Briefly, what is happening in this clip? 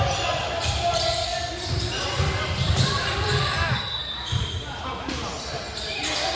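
Live game sound of a basketball game on a hardwood gym floor: the ball bouncing and indistinct voices from players and spectators, echoing in the large hall.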